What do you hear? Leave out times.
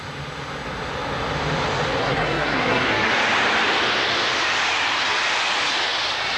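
Electric-hauled passenger train passing at speed.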